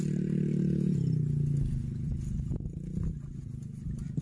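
Homemade contact-breaker fish shocker (setrum platina, PS semi type) buzzing steadily. Its pitch drops about a second in and rises again near the end, with a few faint clicks in between.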